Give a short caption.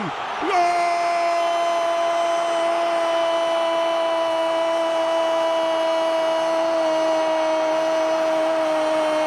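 Male Spanish-language radio football commentator's goal cry.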